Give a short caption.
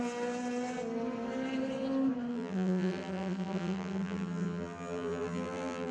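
Touring race car engines running hard, the engine note climbing under acceleration and dropping back at gear changes several times.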